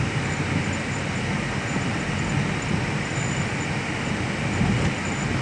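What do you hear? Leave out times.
A car driving at a steady speed, heard from inside its cabin: a continuous rumble of tyres on the road and engine noise, with no distinct events.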